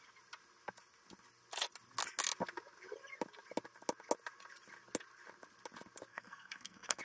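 Pliers clicking and scraping on the nickel strips and cell ends of a Xiaomi m365 scooter battery pack while a cell is worked loose: a run of sharp, irregular clicks with a louder scraping patch about one and a half seconds in.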